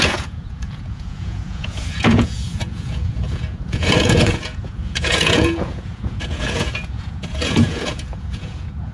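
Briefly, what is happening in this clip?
Square-bladed shovel scraping and digging into dirt and chicken manure.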